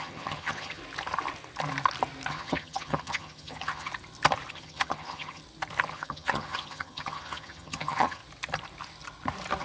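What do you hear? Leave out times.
Irregular wet squelching and sticky clicks of a bare hand kneading raw chicken wings into a thick marinade of yogurt, egg, cornflour and green masala paste.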